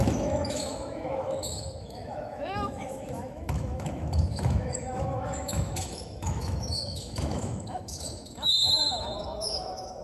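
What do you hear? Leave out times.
Basketball bouncing on a hardwood gym floor during play, with short impacts scattered throughout and voices of players and spectators echoing in the hall.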